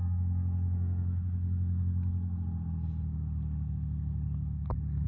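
An engine running steadily, a low hum that shifts slightly in pitch about one and a half seconds in, with one short knock about four and a half seconds in.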